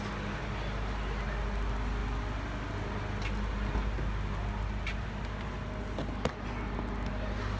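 Car engine idling with a steady low hum. A few sharp clicks come over it, the sharpest a little past the middle.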